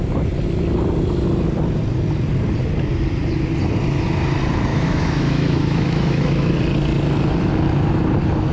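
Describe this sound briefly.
Wind rushing over the camera microphone of a moving bicycle as a steady loud noise, with the drone of motor-vehicle engines in the traffic alongside.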